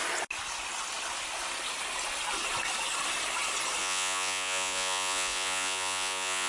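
Small mountain waterfall rushing steadily. The sound cuts out for an instant a little under half a second in, then carries on unchanged.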